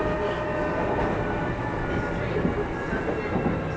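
Kintetsu 2610 series electric train car Mo 2614 running, heard from on board: a continuous rumble of wheels on rails with a steady drive hum whose pitch sinks slightly.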